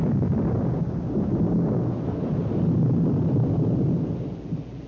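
Rolling thunder: a long, low rumble that swells in and dies away near the end.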